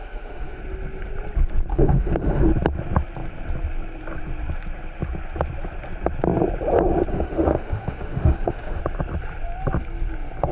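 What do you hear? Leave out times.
Underwater sound heard through an action camera's waterproof housing: a steady muffled rumble of moving water with scattered sharp clicks and crackles, and a few faint wavering tones that slide up and down.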